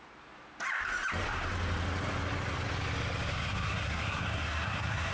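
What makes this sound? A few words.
motorcycle engine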